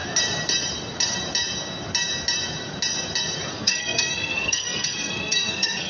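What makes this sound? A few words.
train bell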